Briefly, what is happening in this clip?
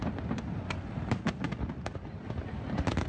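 Fireworks going off: a dense, irregular run of sharp bangs and crackles over a continuous low rumble.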